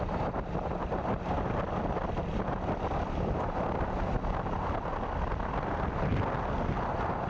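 Win Detech 110 motorcycle riding fast, its four-stroke single-cylinder engine running under load beneath heavy wind noise on the handlebar-level microphone. The sound is steady throughout, with no gear changes or revving.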